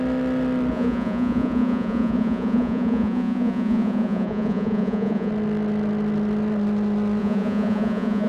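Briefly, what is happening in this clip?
Honda CBR600RR inline-four sport-bike engine, heard through an aftermarket Toce exhaust, under way on the road.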